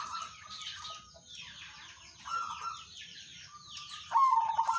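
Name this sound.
zebra dove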